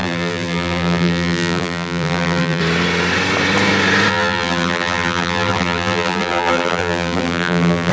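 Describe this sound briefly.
A Suzuki Samurai's engine driving in circles on snow, revving up and down. The revs drop sharply and climb back again several times.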